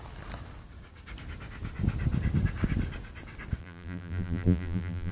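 A dog panting quickly, starting about one and a half seconds in, over low rumbling thumps.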